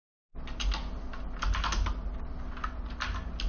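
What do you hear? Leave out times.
Typing on a computer keyboard.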